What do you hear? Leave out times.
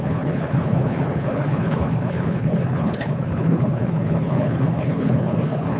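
Steel glassblowing tools clink and knock against the workbench and blowpipe a handful of times.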